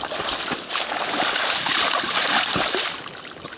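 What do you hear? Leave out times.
A horse shifting and struggling in a shallow muddy puddle, sloshing and splashing water and mud. The splashing comes in bouts.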